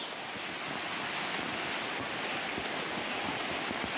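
Heavy rain falling steadily, a dense even hiss with many scattered close drop hits ticking through it.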